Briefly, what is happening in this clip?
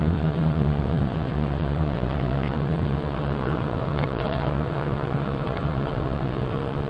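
Bus engine and road noise inside a moving bus: a steady low drone with scattered light rattles and clicks.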